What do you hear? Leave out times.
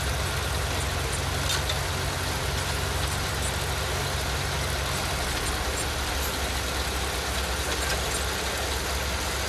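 Belt-driven circular sawmill powered by a Case steam engine, running with a steady low rumble.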